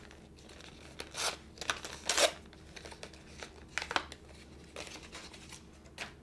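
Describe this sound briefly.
Plastic blister pack with a card backing being pried, torn and crinkled open by hand, in irregular crackles and rips.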